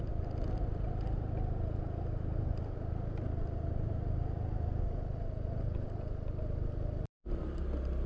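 Motorcycle engine running steadily on the move, under a dense rushing noise. The sound drops out completely for a split second near the end.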